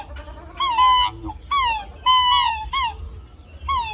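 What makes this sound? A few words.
animal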